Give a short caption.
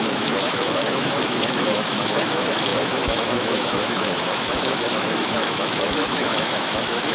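Steady rain falling, an even continuous hiss with fine patter and no breaks.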